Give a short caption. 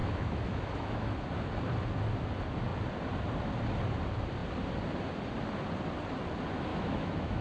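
Steady storm wind rushing over a sailboat's cockpit and buffeting the microphone, with the rough sea washing against the boat, unbroken throughout.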